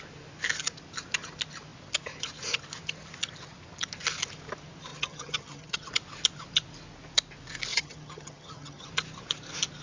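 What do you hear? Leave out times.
Person biting and chewing crisp unripe green banana dipped in chili salt.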